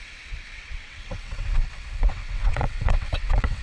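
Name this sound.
footsteps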